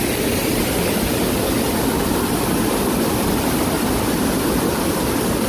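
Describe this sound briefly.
Waterfall rushing: a steady, even roar of falling water that holds unchanged throughout.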